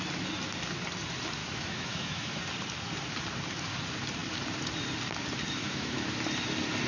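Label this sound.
rain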